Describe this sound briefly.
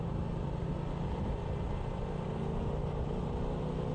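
Small 97cc motorbike engine running steadily while riding, over a strong low rumble.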